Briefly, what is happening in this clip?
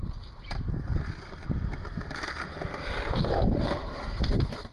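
Skateboard wheels rolling over concrete with a continuous rumble, broken by several sharp clacks of the board.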